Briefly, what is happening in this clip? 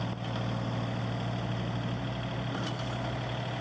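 John Deere 4210 compact tractor's three-cylinder diesel engine running steadily.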